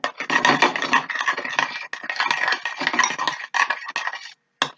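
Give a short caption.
A metal spoon stirring thick, clumping glue-and-borax slime in a glass bowl, scraping and clinking against the glass in stop-start strokes.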